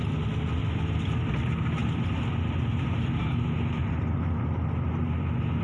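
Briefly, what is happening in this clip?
Coach bus engine running steadily under way, heard from inside the cabin as a low, even hum with road noise.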